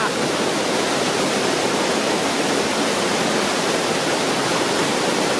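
Creek water rushing down a small waterfall into a rock pool: a loud, steady, even rush of water.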